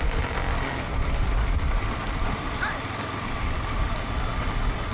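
A low, uneven rumble of a vehicle running, with faint distant voices calling.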